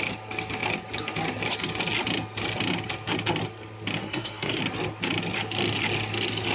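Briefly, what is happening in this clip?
Home-built 3D printer made from salvaged inkjet-printer and scanner parts, running a print: its stepper motors buzz and whir in quick, irregular bursts as the print head and bed move, over a steady low hum.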